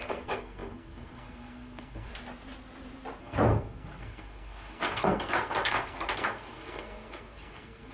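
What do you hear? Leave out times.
Knocks and light clatter of household objects being handled.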